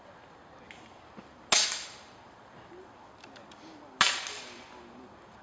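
Two air rifle shots about two and a half seconds apart, each a sharp crack with a short fading tail.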